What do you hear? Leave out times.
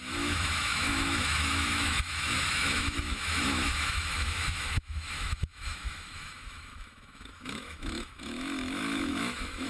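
Motocross bike engine, heard from a camera mounted on the bike, revving up and dropping back again and again as it is ridden, with a steady rushing noise over it.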